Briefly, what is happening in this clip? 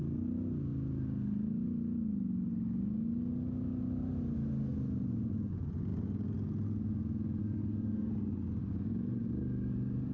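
ATV engine running under throttle through mud, its pitch rising and falling in waves as the throttle is worked.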